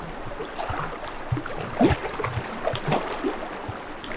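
A hooked trout thrashing and splashing at the surface of a flowing river, in short irregular splashes over the steady rush of the stream, with a sharper splash near the end.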